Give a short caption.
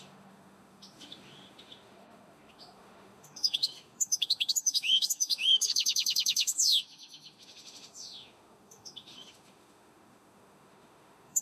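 European goldfinch singing.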